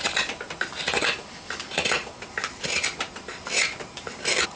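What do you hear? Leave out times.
Straight carving knife paring shavings off the outside of a wooden bowl.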